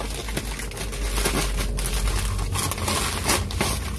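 Grey plastic courier mailer bag crinkling and rustling in irregular crackles as it is handled and a cardboard box is pulled out of it.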